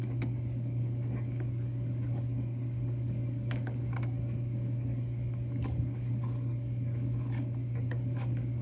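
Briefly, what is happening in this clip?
A steady low mechanical hum runs throughout, with scattered small clicks and taps as the Samsung washer's plastic drain filter cap is twisted loose and pulled out.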